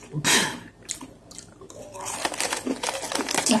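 Crunchy chewing of a strawberry-cream Oreo cookie, then the foil-lined snack wrapper crinkling with many small crackles through the second half.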